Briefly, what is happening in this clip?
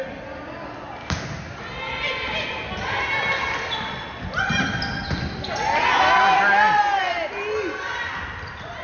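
Volleyball rally in a large, echoing gym: sharp smacks of the ball being hit, short squeaks of shoes on the hardwood court, and players and spectators shouting and cheering.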